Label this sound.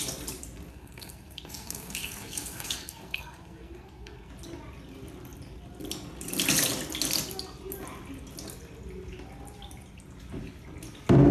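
bath water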